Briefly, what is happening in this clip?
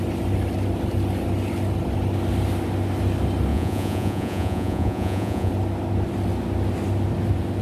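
A fishing boat's engine running steadily at an even speed, with a constant hum throughout.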